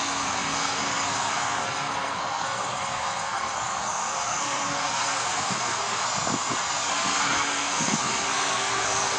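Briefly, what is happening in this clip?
Align T-Rex 450 electric RC helicopter in flight: the steady whine of its motor and the buzz of its spinning rotor.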